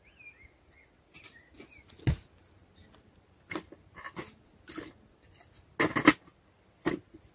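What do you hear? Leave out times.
Dry sticks cracking and knocking as they are snapped and put into a small metal bucket: a scattered series of sharp, separate clicks and cracks over a quiet background.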